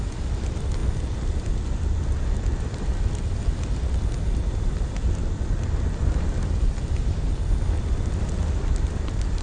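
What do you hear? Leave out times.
Steady low rumbling noise with faint scattered ticks above it.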